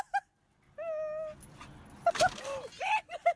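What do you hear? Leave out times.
Dogs playing.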